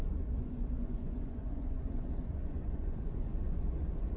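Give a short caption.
Car cabin noise while driving: a steady low engine and road rumble.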